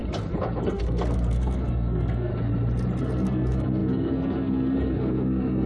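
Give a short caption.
Off-road vehicle's engine running under way.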